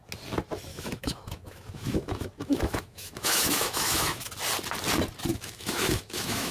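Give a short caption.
Packaging being handled while a stand mixer is unboxed: scattered knocks and scrapes of cardboard and styrofoam packing.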